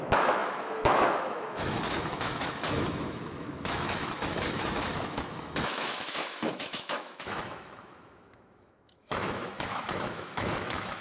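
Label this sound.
firecrackers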